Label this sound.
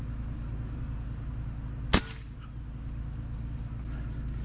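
air rifle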